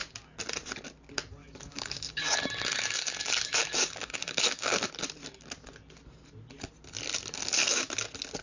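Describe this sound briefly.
Foil trading-card packs being torn open and crinkled by hand: repeated bursts of crackling rustle with short pauses between them.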